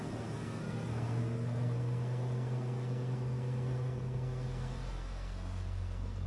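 Outboard motor of a bass boat running on the water, with wind and water rushing past; the engine note drops about four and a half seconds in.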